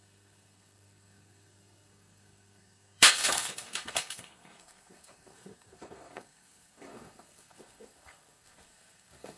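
A steady electrical hum from an overdriven 400-watt mercury vapour lamp cuts off at a sharp, loud bang about three seconds in as the lamp bursts. About a second of crackling and tinkling glass follows and dies away, then a few scattered crackles.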